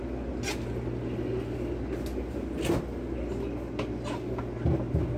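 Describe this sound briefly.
Wooden spoon stirring and pressing shredded turkey and banana blossom down into the broth of a stainless steel pot, with a handful of irregular knocks and clicks against the pot over a steady low hum.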